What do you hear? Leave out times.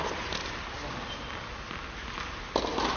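Tennis balls struck with a racket on serves and bouncing on a hard court, a string of irregular sharp pops and thuds echoing in a large indoor tennis hall.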